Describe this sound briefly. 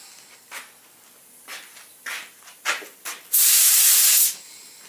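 Aerosol spray paint can fired in three bursts of loud hissing.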